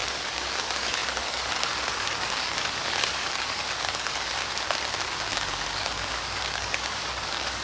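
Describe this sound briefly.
Steady rain falling, with scattered sharp drop ticks.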